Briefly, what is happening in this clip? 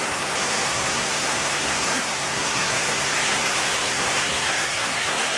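A steady, even rushing hiss with no change in level, and a few faint short chirps.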